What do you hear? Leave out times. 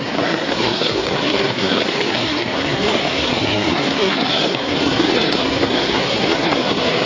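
Clockwork toy train locomotives running close up, one pushing and one pulling a wagon along plastic track: a loud, steady buzzing whirr of the wound-up clockwork motors and wheels.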